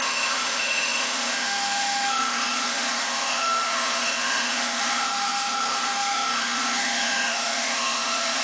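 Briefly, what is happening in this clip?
Walkera M120D01 micro RC helicopter spooling up.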